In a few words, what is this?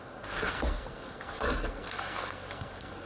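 knife chopping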